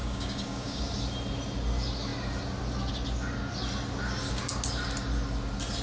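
Steady low electrical-sounding hum of room background, with faint short high tones and a few soft clicks over it.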